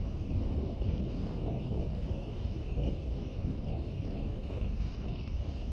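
Steady wind noise buffeting the microphone as the camera rides along on a moving bicycle: a loud, fluttering low rumble.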